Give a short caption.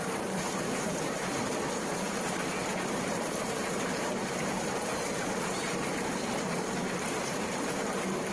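Drum-type chicken plucker spinning scalded chickens in water against its rubber fingers, making a steady wet churning noise as the feathers are stripped off.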